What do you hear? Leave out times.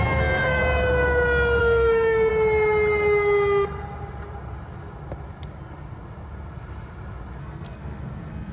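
Federal Signal Modulator 6024 warning siren winding down as its Alert signal is cancelled.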